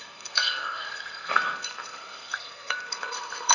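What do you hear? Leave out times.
Young kittens mewing.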